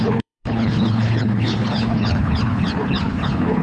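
A flock of birds in the trees chattering, with many short, quick falling chirps overlapping, over a steady low hum. The sound cuts out completely for a moment about half a second in.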